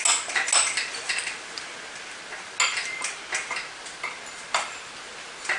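Light clicks and taps at uneven intervals, the loudest two near the start, as the housing of a Hangkai 3.6 hp outboard motor is wiggled and pulled by hand and catches on the exhaust pipe.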